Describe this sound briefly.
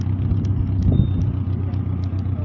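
Steady low hum of a motor vehicle idling.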